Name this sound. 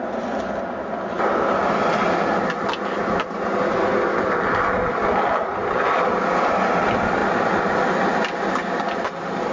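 skateboard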